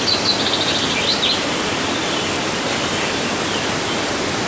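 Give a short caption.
Eurasian coot chicks begging with thin, high peeping calls.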